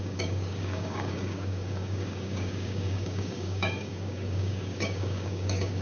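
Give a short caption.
Metal ladle stirring and knocking against an iron wok of boiling water with potatoes and flour dumplings: about seven short clinks scattered through.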